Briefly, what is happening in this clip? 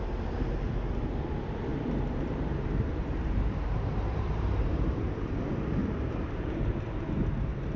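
Wind and road noise from riding an electric scooter through city traffic: a steady, fluttering low rumble on the microphone under the hiss of surrounding cars.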